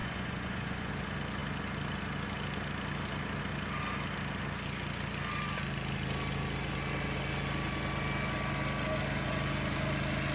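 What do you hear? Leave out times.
Norwood HD36 hydraulic bandsaw mill running steadily as it saws a large log.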